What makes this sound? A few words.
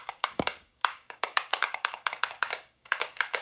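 clicking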